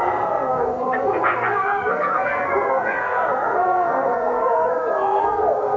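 A pack of wolves howling in chorus: several voices at different pitches overlapping, some held steady and some gliding up and down.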